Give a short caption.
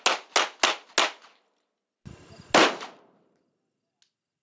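Pistol shots fired in quick strings of two to eight, each string broken off abruptly by silence, about thirty shots in all, ending with a single shot.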